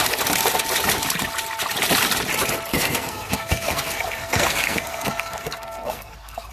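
Live fish thrashing in shallow water on a plastic tarp: busy splashing and sloshing broken by many sharp slaps, dying down near the end.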